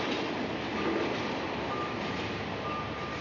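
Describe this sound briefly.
Last carriages of a State Railway of Thailand express train passing, wheels clacking over the rail joints.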